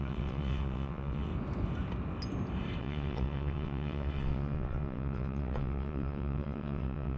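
Steady low rumble of a boat motor running, with wind on the microphone.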